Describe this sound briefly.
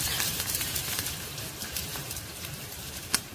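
Food sizzling in a pan over a crackling wood fire, with scattered sharp pops from the burning wood.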